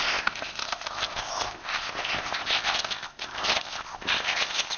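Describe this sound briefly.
Paper food wrapper crinkling as it is handled, with crisp fried flour coating crunching as it is broken off and eaten.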